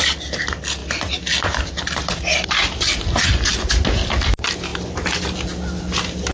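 Footsteps of several people walking on a concrete path, an irregular run of scuffs and taps over a low rumble, cutting off suddenly near the end.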